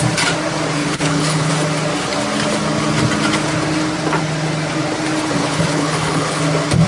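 A steady, low machine hum, with a few light knocks and clunks as wooden blocking is fitted around a stone in a slab saw's vise, and a thump near the end.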